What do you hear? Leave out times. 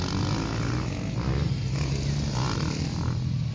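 Motocross bikes racing on a dirt track, their engines running loud and continuous.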